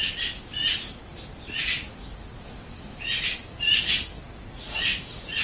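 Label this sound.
rooster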